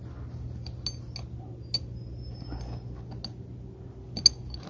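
A handful of light metallic clinks and ticks, some with a short high ring, as the steel chain links welded to a grinder lock nut are touched and shifted by hand.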